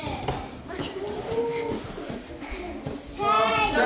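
Indistinct voices, children's among them, calling out during children's judo grappling, with a loud high-pitched call near the end.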